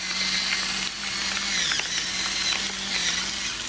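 Pepper mill grinding black pepper over a pan of frying gnocchi and cherry tomatoes, a steady grinding that stops shortly before the end, with the oil sizzling underneath.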